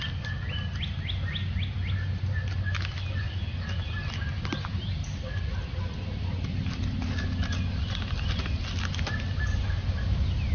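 Wild birds calling: a short note repeated many times, with bursts of quick chirps, over a low steady hum. Scattered sharp clicks and crackles come from a plastic MRE pouch being handled and a cracker being eaten.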